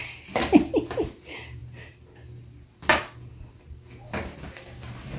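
Kittens scuffling and pouncing on a futon and around a cardboard box: scattered soft knocks and rustles, with one sharp knock about two and a half seconds in. A brief vocal sound about half a second in.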